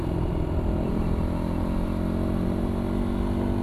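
Gazgas GE 250 enduro motorcycle's 250cc SOHC four-valve engine running under the rider while cruising; its pitch wavers a little in the first second, then holds steady.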